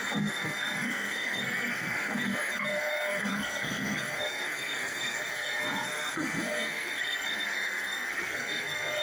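Small corded stick vacuum cleaner running steadily with a high motor whine, its floor nozzle knocking softly against the hardwood floor and baseboard now and then as it is pushed along.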